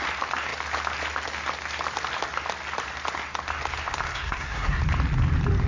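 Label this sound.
applause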